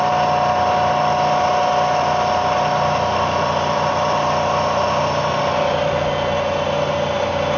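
1968 Bridgeport milling machine with a variable-speed Dynahead running, its spindle making a steady whine and hum as the end mill cuts into a block of RenShape tooling board. The whine shifts slightly lower in pitch a little past the middle.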